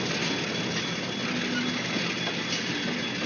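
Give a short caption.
A diesel locomotive's multi-chime air horn sounds for a grade crossing: a long blast, a short one.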